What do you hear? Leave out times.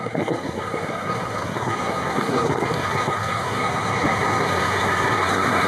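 A 2003 Dodge Ram 3500's 5.9 L Cummins turbo-diesel running through a new BD stainless steel exhaust, heard from under the truck.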